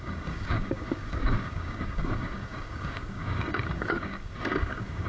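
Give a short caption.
Rustling and handling noise in long grass.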